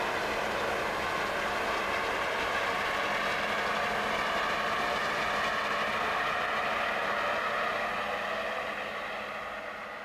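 Boat engine running under way, a steady low hum under the rush of churning water from the wake, fading away near the end.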